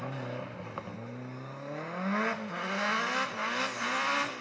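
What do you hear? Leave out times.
BMW E30 M3 rally cars driven hard on a stage: the engine holds high revs.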